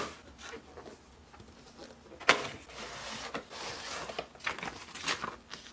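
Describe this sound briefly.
Unpacking by hand: irregular rustling and scraping of a cardboard box and a paper instruction sheet, with sharp clicks and knocks of clear plastic packaging.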